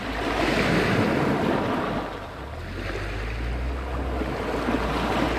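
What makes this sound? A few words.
ocean waves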